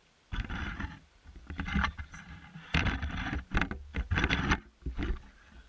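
Handling noise right on the camera microphone: irregular rumbling bumps and rubbing as the camera is touched and jostled, starting about half a second in and stopping shortly before the end.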